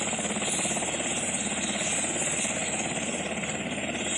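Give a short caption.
UH-60 Black Hawk helicopter running steadily on the ground at idle, its twin turboshaft engines and turning main rotor making a loud, even noise.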